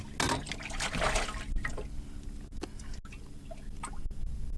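Water splashing and dripping, with a few sharp knocks, over a steady low rumble.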